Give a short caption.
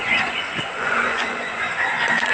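Boiled potatoes being mashed by hand in a steel bowl, quietly: a few soft knocks of the hand against the bowl.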